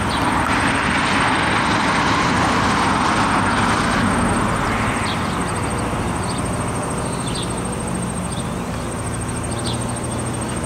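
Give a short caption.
Outdoor street ambience with a steady high insect chirping and scattered faint ticks.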